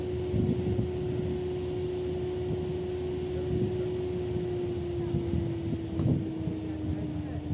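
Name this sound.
machine hum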